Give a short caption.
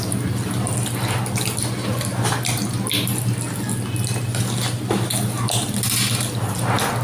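Close-up eating sounds: chewing and lip smacking, many small wet clicks scattered throughout, over a steady low hum.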